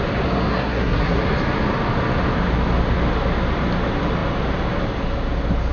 At the station platform, The train arrives